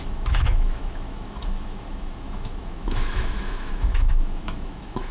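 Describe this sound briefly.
Scattered, irregular clicks of a computer keyboard and mouse, with a few dull low knocks on the desk.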